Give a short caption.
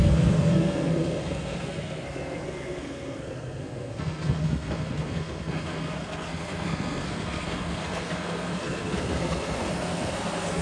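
Suzuki outboard motor running steadily at speed on a passing boat, with water rushing from the hull and wake.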